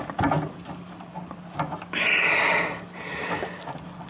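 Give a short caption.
Small handling noises at a brake master cylinder.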